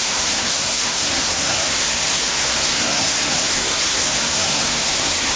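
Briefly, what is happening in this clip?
Waterfall's falling water.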